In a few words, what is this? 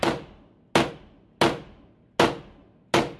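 revolver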